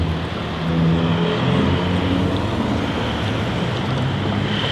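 A car engine running close by, its pitch shifting up and down over a steady rushing noise.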